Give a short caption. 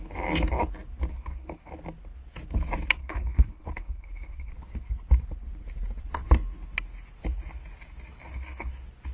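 Lake water sloshing and lapping around a camera housing at the surface beside a boat hull, with a low rumble and many scattered knocks and clicks as the housing bumps and is handled.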